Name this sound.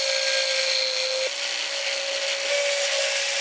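power tool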